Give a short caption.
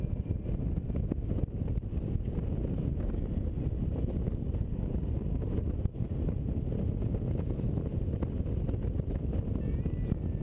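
Touring motorcycle cruising steadily on a paved highway: a steady, loud, low rumble of engine, tyres and wind.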